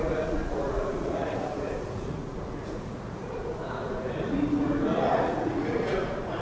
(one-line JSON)
{"title": "Backyard, Frankfurt am Main, Deutschland - backyardtalk", "date": "2016-09-01 22:31:00", "description": "People talking in the backyard, sign of a pleasant summer.", "latitude": "50.12", "longitude": "8.67", "altitude": "113", "timezone": "Europe/Berlin"}